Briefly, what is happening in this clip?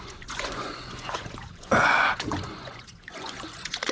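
Water splashing and trickling beside a kayak as a hooked smallmouth bass is scooped into a landing net, with scattered knocks from the net and gear.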